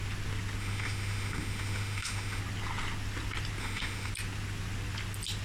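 A man chewing a mouthful of soft white-bread sandwich, faint, with small wet mouth clicks scattered through it.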